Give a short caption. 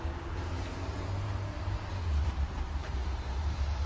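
Low, uneven rumble of handling noise on a handheld camera's microphone as the camera is swung and carried, swelling and dipping with no distinct knocks.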